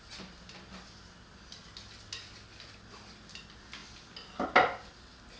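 Glass jug of gasoline and water being shaken, with faint sloshing and a few light clinks, then a loud knock about four seconds in as the jug is set down on a wooden stool.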